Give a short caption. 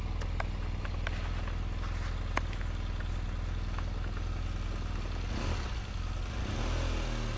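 BMW R1200GS boxer-twin engine running at low revs as the motorcycle rides slowly over dirt, with scattered knocks and clicks from the bike over the rough ground.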